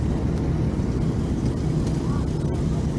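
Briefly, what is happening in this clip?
Many motorcycle engines idling together in a large gathering of bikes, a steady low rumble, with voices in the background.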